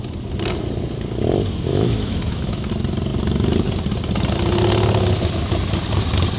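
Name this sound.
motorcycle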